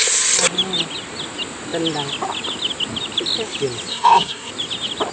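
Pork sizzling loudly in hot oil in a pot, cut off abruptly in the first second. Then chickens clucking, with a quick run of many short, high chirps and one louder call near the middle.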